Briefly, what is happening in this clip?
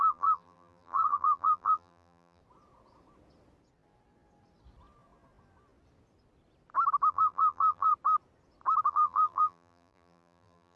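Zebra dove calls.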